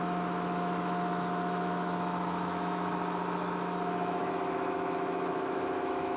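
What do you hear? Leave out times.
Fishing boat's engine running steadily as the boat cruises, a constant drone over the rush of water from the wake.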